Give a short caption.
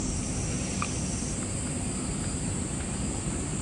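Steady outdoor ambience under a gathering thunderstorm.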